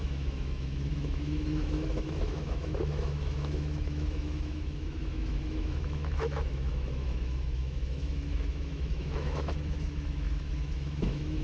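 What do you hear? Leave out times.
Lifted Toyota pickup's engine running at low revs while rock crawling, its pitch rising and falling with the throttle. A few sharp knocks come through as the tyres and suspension work over the rocks.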